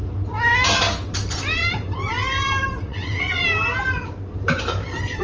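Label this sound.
cat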